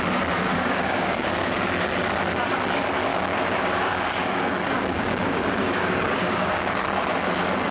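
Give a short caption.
McDonnell Douglas MD-80's two rear-mounted Pratt & Whitney JT8D turbofans at takeoff thrust, their jet blast heard from right behind the engines as a loud, steady roar.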